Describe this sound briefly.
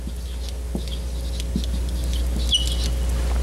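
Dry-erase marker writing on a whiteboard.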